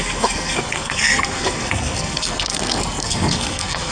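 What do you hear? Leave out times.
Hedgehogs eating dog food.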